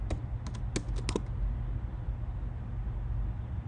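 A few computer keyboard keystrokes in the first second and a half, then only a steady low hum.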